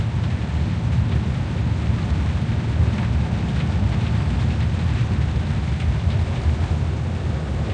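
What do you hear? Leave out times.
Steady low rumble of a moving bus, heard from inside the cabin, with rain hitting the side window in faint scattered ticks.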